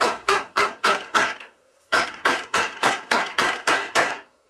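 Rapid chopping strikes of a blade on a wooden cutting board, about four a second, in two runs with a short pause between them.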